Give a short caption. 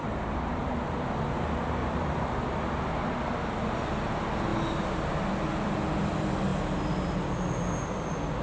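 Class 66 diesel-electric locomotive approaching with a train of container wagons, its engine running as a low rumble that grows slowly louder as it nears.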